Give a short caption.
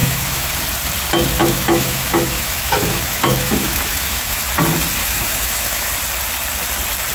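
Chicken thighs and a creamy green bean casserole sizzling steadily on a Blackstone flat-top griddle.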